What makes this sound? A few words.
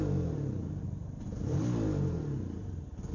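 motorcycle engine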